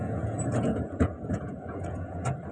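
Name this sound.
vehicle horn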